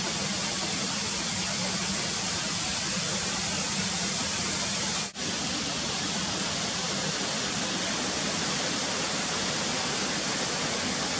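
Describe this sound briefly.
Muddy storm runoff pouring over a sandstone cliff edge as a flash-flood waterfall.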